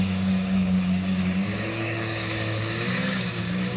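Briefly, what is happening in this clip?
Lamborghini supercar engine idling steadily, with a few brief light throttle blips that raise its pitch for a moment and settle back.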